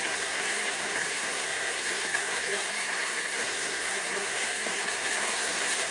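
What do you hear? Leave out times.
Shallow river flowing and rippling over pebbles and stones, a steady babbling rush of water.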